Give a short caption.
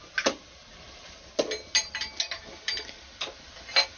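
Metal clinks and knocks from a kettle and small metal teapot being handled on a charcoal brazier while tea is made.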